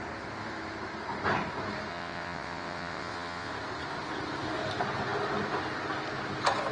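Kobelco SK200 hydraulic excavator running steadily while demolishing a concrete wall, with a sharp knock about one and a half seconds in and a louder one near the end as the bucket strikes concrete.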